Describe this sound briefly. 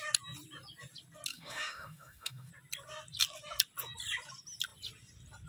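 Chickens clucking on and off in the background, a string of short pitched calls. Short sharp clicks are scattered among them.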